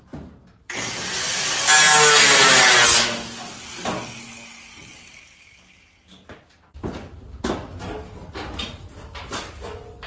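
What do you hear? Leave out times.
Angle grinder with a cut-off wheel cutting through the Ford Model A's steel body panel.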